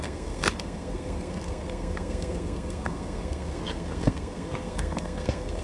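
Close-miked chewing of soft braised pork and rice, with scattered sharp wet mouth clicks.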